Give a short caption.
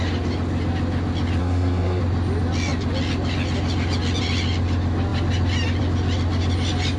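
Boat engine running at a steady low drone.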